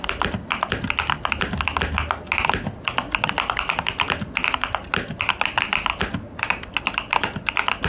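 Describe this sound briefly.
Continuous typing on a KBDfans Tofu custom mechanical keyboard fitted with SA-profile keycaps.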